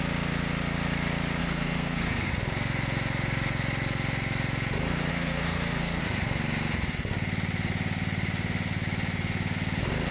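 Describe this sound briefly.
Honda GC160 single-cylinder engine driving a pressure washer pump, running steadily under load with the high-pressure water jet hissing. It is running properly after its dirty carburetor was cleaned.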